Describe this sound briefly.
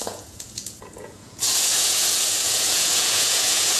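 Cumin seeds and dried red chillies crackling faintly in hot oil in a stainless-steel kadai.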